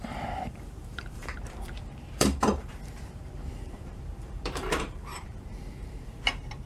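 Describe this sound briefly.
Metal hand tools clinking on metal: locking pliers and a small combination wrench knocking and scraping against a bolt and its silver-soldered nut in a sterndrive upper gearcase. The sound comes as scattered clinks and knocks.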